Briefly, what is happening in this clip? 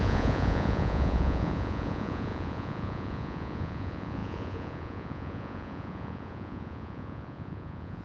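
Street traffic noise.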